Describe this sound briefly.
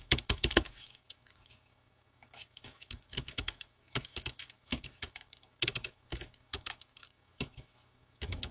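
Typing on a computer keyboard: several bursts of quick keystrokes separated by short pauses.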